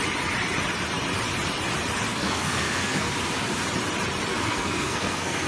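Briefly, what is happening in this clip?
Steady hissing din of bottle filling and labelling machinery running on a syrup bottle packaging line.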